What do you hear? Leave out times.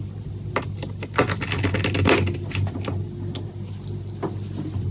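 Small screws being driven back into a Lenovo Legion Y700 laptop's plastic bottom cover with a screwdriver. The sound is faint clicking and scraping that comes in four or five short bouts, with quieter pauses between them.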